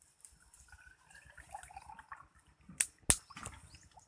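Liquid pouring from a blackened metal kettle into a bamboo-tube cup, gurgling and splashing. About three seconds in come two sharp clicks a third of a second apart, the loudest sounds.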